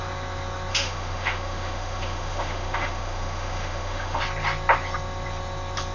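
Scattered light clicks and taps of a hula hoop as it spins around the body and arms, at irregular times, the sharpest a little past four and a half seconds in, over a steady low hum.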